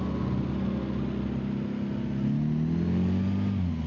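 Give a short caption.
Engines of old tractors driving past in a column.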